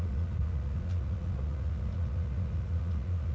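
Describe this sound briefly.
A steady low hum throughout.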